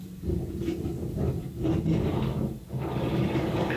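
Wheeled garbage can being rolled, an uneven low rumble with a few louder bumps.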